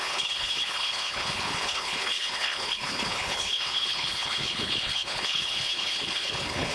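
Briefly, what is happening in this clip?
Hand-held angle grinder with a hoof-trimming disc grinding down a cow's hoof horn. It runs steadily, its pitch wavering as the disc bites in and eases off.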